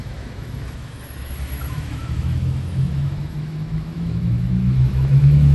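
Low engine rumble of a motor vehicle, growing louder toward the end as it comes closer.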